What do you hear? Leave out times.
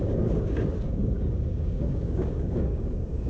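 Vintage Gråkallbanen tram rolling slowly over depot yard tracks, with scattered faint clicks over a dense, steady low rumble.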